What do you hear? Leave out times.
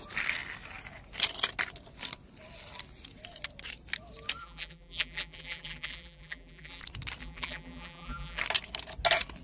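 Plastic toy blocks and a plastic toy dump truck handled and knocked together on a cloth: scattered clicks and rustling of the fabric, with a few faint bird chirps.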